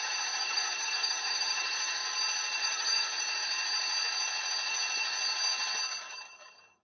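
Starter motor cranking a rebuilt Porsche 912 air-cooled flat-four with no piston rings fitted, so it spins freely without compression, to prime the oil system and build oil pressure: a steady high whine with several held tones, fading away about six and a half seconds in.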